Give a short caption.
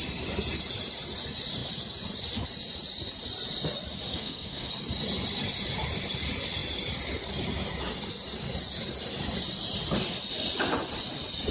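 Hand-held gas welding torch burning with a steady high hiss, with a few light metallic clinks from the welding fixture.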